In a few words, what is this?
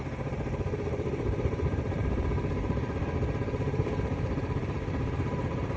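motorcycle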